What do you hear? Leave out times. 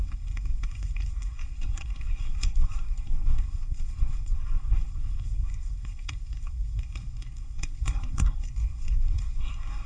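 Paintball markers firing in sharp single pops.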